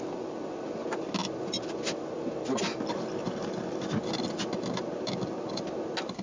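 Electric muffle furnace humming steadily at hardening temperature, with scattered light metallic clicks and clinks. The hum cuts out about six seconds in as the furnace is switched off to cool.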